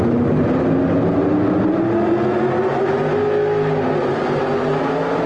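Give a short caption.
Pro stock mini truck pulling engines running at full throttle under the load of a weight sled.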